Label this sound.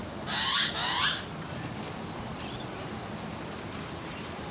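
magpie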